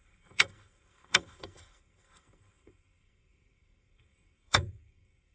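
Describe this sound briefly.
Lighted rocker switches for front and rear auxiliary lights being pressed.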